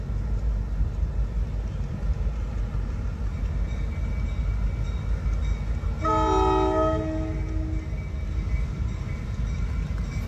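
Diesel locomotive horn sounding a chord of several notes: one blast of about two seconds, then a second blast starting near the end, over a steady low rumble.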